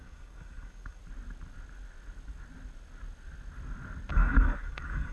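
Knocks and scrapes from a stuck dirt bike being handled and shifted against rocks, with a loud clunk and scrape about four and a half seconds in.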